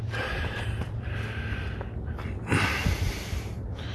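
A person breathing close to a phone's microphone in long breaths with short pauses between, with a few soft low thumps about three seconds in.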